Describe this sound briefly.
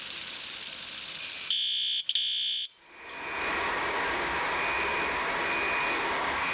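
Water from a wet fire sprinkler system's inspector's test outlet gushing out and splashing onto concrete, a steady rushing hiss.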